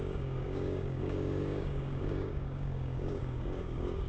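70cc pit bike engine running at a steady, even throttle while riding, with a constant rush of noise over it.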